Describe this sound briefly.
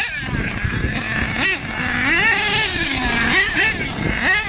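HPI Savage nitro RC monster truck's small two-stroke glow engine revving in bursts, its pitch climbing and dropping over and over as the throttle is worked.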